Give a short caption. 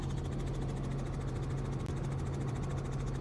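Helicopter cabin noise: the rotor and engine drone steadily under a strong, constant low hum.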